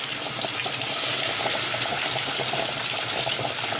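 Water running from a kitchen tap, coming in as a sudden full rush about a second in, with scattered light clicks throughout.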